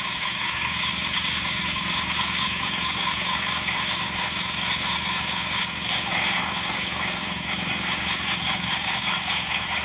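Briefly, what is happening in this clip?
Compressed air hissing steadily from a small nozzle held against an iPhone X's earpiece grille, blowing out moisture from around the proximity sensor.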